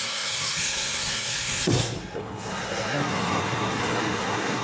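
Compressed air hissing from a pneumatic soap pusher. The hiss cuts off with a sharp knock about two seconds in, then gives way to a steadier, quieter air rush with a faint hum.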